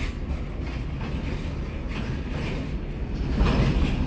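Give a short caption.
Empty BOXNHL open freight wagons rolling past: a steady rumble of steel wheels on rail with a run of clickety-clack over the rail joints.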